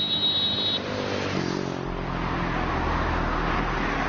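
Road traffic: a steady wash of passing vehicles, with a low drone from the score coming in about halfway.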